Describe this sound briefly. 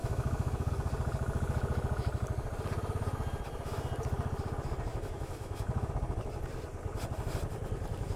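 Royal Enfield Classic 350's single-cylinder engine running under way as the bike is ridden, heard close up as a steady low pulsing.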